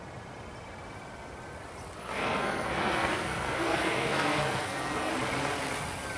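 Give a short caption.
Large quadcopter's motors and propellers buzzing in flight.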